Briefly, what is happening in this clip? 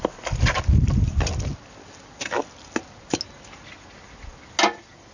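Water pouring and splashing, broken by scattered knocks and clatter of handling.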